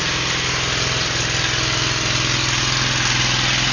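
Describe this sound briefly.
Milking machine's belt-driven vacuum pump unit running steadily, a constant hiss over a low hum.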